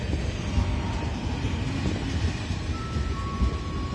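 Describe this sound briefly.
SNCF TGV inOui high-speed trainset rolling past on the adjacent track, its wheels on the rails making a steady low rumble.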